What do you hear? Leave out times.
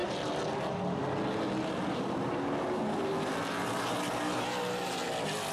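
A field of super late model stock cars racing on a short oval, their V8 engines running hard. Engine pitch keeps climbing and dropping in overlapping waves as the cars lift for the turns and accelerate onto the straights.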